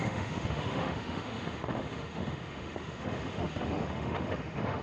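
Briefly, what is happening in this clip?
Wind buffeting the microphone over the steady road noise of a vehicle travelling at speed along a highway: a loud continuous rush with rapid gusty crackle.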